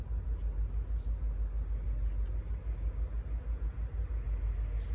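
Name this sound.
diesel locomotive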